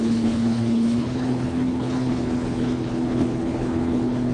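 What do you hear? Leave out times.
Sea-Doo GTX 170 personal watercraft's Rotax three-cylinder engine running steadily at part throttle.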